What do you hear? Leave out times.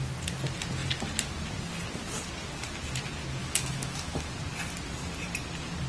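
Boston Terrier puppies crunching dry kibble and pushing it around a metal pan: an irregular scatter of small, sharp clicks and crunches, over a low hum that comes and goes.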